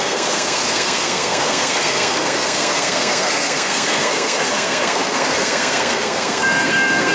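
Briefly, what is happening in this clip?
Freight train of covered hopper cars rolling past, with a steady rumble of wheels on rail and some clickety-clack.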